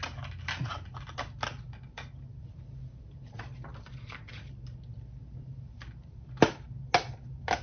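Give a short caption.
Clicks, taps and snaps of a 4K Blu-ray SteelBook case and its discs being handled.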